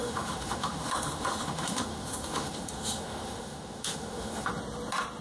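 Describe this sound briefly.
Irregular small clicks, taps and clinks of hand tools and small metal parts against a vacuum cleaner motor as it is taken apart.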